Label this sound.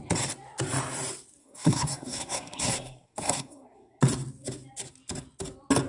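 spoon scraping frost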